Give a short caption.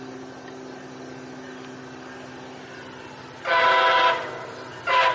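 MARC commuter train's diesel locomotive sounding its multi-note horn.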